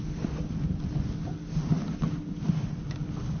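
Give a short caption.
Wind buffeting the microphone in an open boat over a steady low hum of a boat motor, with a few small ticks and knocks scattered through.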